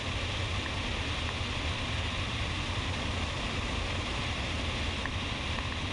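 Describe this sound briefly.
Loud, steady rush of freefall wind buffeting a skydiver's helmet-camera microphone.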